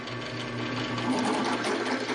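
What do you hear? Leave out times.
WEN 4225 floor drill press running at about 300 RPM, its 5/8-inch high-speed steel bit cutting through 1-inch hot-rolled steel with a steady hum and a grinding chatter.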